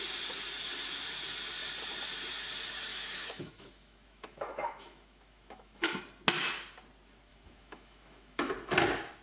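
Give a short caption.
Kitchen tap running into an electric kettle.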